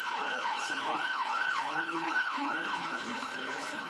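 Emergency vehicle siren sounding a fast yelp, its pitch swooping up and down about three times a second.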